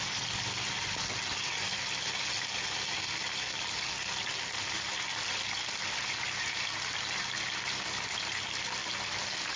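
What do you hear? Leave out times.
Paneer cubes sizzling steadily as they shallow-fry in hot oil in a nonstick frying pan.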